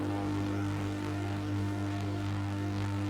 Soundscapes > Other
Pulsing Wave
Electromagnetic recording using SOMA and zoom h2n.
SOMA, pulsating, electrical, noise, appliance, drone, electromagnetic, hum